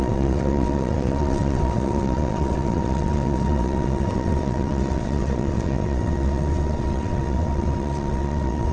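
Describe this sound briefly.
Cabin noise of an Airbus A321neo's twin turbofan engines at takeoff thrust, heard from a window seat near the wing, through the takeoff and initial climb: a steady rush of engine noise with two held tones.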